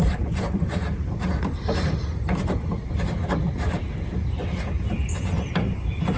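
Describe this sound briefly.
Factory Ford F-150 antenna mast being unscrewed by hand from its base: faint, irregular clicks and scrapes from the threads and the mast.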